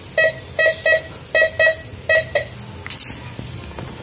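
MD 4030 metal detector beeping as an aluminium 500-rupiah coin passes over its search coil: about seven short beeps, mostly in quick pairs, over the first two and a half seconds. A single sharp click follows about three seconds in.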